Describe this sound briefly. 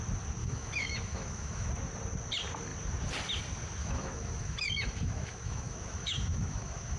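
Insects buzzing steadily at a high pitch.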